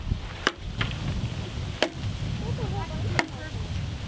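Machete blade chopping into a dry dead branch: three sharp chops roughly a second or more apart, with a lighter knock just after the first.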